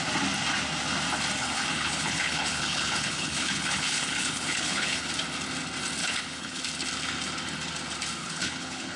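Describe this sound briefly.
Bobcat T870 compact track loader's diesel engine running steadily under load while its 50-inch two-speed forestry mulcher head, a spinning drum with knives, grinds through brush and small pines. Occasional sharp cracks of wood breaking come through the drone.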